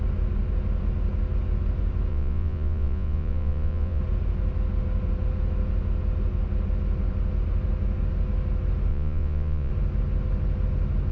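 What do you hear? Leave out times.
Diesel engine of a Tadano ATF 180G-5 all-terrain crane running steadily, heard from inside the operator's cab.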